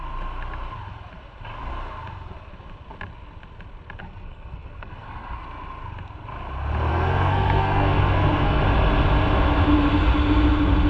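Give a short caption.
Motorcycle engine idling.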